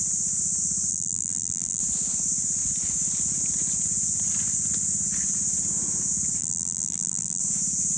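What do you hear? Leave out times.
A steady, high-pitched insect drone fills the background.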